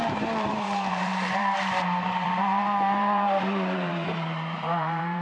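Rally car engine held at high revs as the car approaches on a wet road and passes close by, with the hiss of its tyres on the water. The steady engine note sags slightly in pitch as the car goes past, about three and a half seconds in.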